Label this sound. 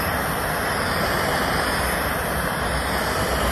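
propane torch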